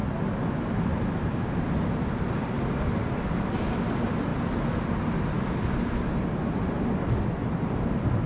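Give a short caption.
Steady rumbling of an Indian Railways Duronto Express passenger train as it pulls slowly away from the station.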